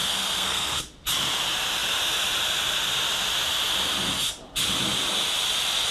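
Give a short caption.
HTE Black Widow HVLP gravity-feed spray gun spraying clear coat: a steady hiss of air and paint mist.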